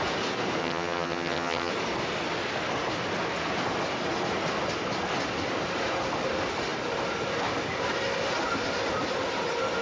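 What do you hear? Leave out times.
Intermodal freight train rolling past, its wheels clacking steadily over rail joints, with faint wavering squeals from the wheels.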